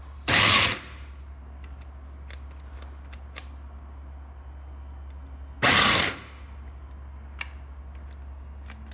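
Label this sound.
mini chopper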